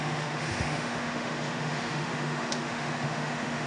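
Ginger ale poured from a glass bottle into a tumbler, fizzing and foaming as it fills, over a steady low hum in the room. A soft thump comes about a second in.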